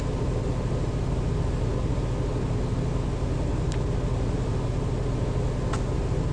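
Steady low rumble and hum of a car's cabin with the engine running, with two faint clicks about three and a half and five and a half seconds in.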